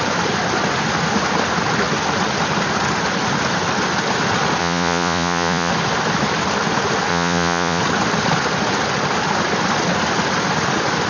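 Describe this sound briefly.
Water of a partly frozen, icicle-hung river running in a steady, even rush that does not change.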